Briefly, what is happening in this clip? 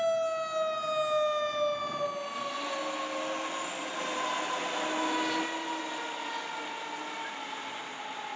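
Federal Q mechanical siren on a fire engine, first blipped in short upward steps.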